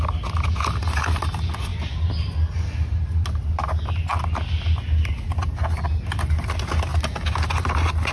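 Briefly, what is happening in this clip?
Plastic toy car parts clicking and knocking irregularly as plastic wheels are handled and pressed onto a toy car's axles, over a steady low hum.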